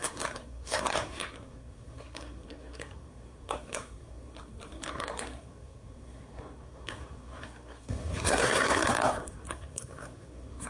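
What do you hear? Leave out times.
Kittens scratching, biting and pawing at the corrugated cardboard scratch pads of a plastic cat track toy, heard as several short scratchy crunching bursts.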